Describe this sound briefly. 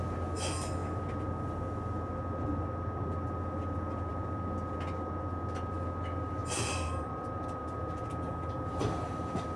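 Meitetsu 1030 series electric train running, heard from inside the front car: a steady rumble of wheels on the rails.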